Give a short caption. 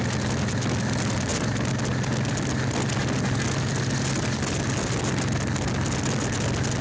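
Steady engine drone and road noise of vehicles travelling at cruising speed, with cruiser motorcycles riding close alongside. The sound stays even, with no revving or gear changes.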